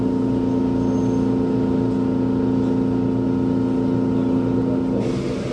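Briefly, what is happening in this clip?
Steady electrical hum from a JR Kyushu 817 series electric train, heard inside the carriage.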